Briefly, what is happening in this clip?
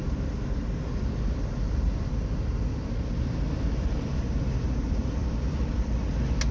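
Steady low rumble of a car driving along at road speed, tyre and engine noise heard from inside the cabin.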